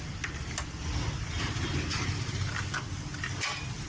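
Several sharp metallic clicks and clinks from handling tools and engine parts in an opened-up engine bay, over a steady low background hum.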